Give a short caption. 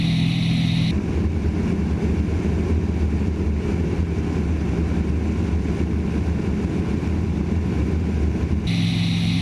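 Light airplane's piston engine and propeller running at takeoff and climb power, a loud steady drone.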